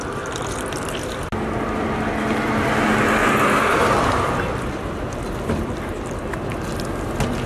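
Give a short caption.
Roadside background noise with traffic, its character changing abruptly several times.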